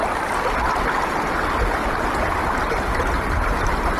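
Small rocky woodland stream trickling and babbling steadily under a log footbridge.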